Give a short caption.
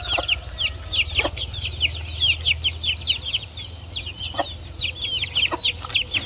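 Chickens calling.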